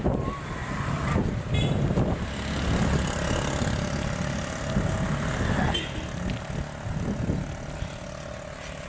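Wind buffeting the microphone of a phone carried on a moving bicycle, an uneven low rumble that swells and fades, with motor traffic running by on the road. The sound drops out for an instant near the end.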